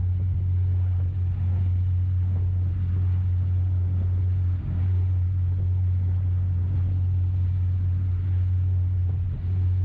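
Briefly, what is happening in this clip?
A motor boat's engine droning steadily at cruising speed, with the rush of the churning wake and wind buffeting the microphone.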